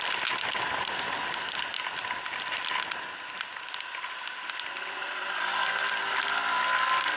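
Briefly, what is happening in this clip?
Wind and rain noise heard from inside a motorcycle helmet on a moving scooter in heavy rain, with many scattered ticks of raindrops striking.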